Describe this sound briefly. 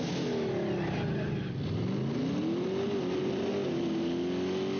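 Rock bouncer buggy engine revving hard, its pitch climbing and falling again and again.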